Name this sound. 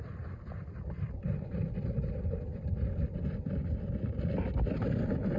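sled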